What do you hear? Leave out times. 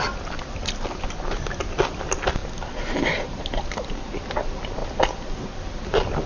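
Close-miked eating: wet chewing, biting and smacking mouth sounds of spicy stir-fried squid and pork with glass noodles.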